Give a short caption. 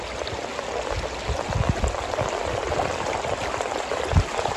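Shallow river water running over rocks and gravel: a steady rush of flowing water.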